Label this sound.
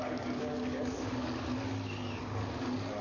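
drag racing car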